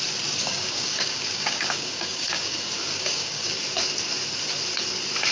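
A spoon stirring cornstarch and water into a slurry in a plastic bowl: soft scraping with a scattering of light, irregular clicks and taps against the bowl.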